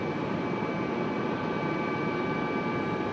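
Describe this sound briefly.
Police helicopter in flight, heard from on board: a steady, loud rush of engine and rotor noise with a few steady high whining tones over it.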